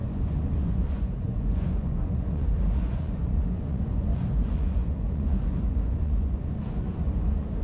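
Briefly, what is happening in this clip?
Inside a light rail train car in motion: a steady low rumble from the running train, with faint scattered clicks and rattles.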